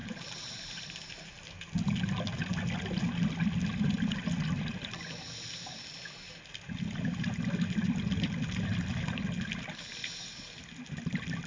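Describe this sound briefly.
Scuba diver breathing through a regulator underwater: a short hiss on each inhale.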